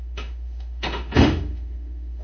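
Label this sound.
knock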